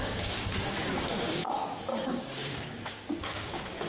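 Low murmur and shuffling in a hall, with low handling bumps and one sharp knock about one and a half seconds in.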